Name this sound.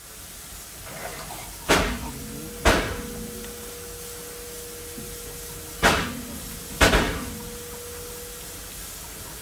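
water filling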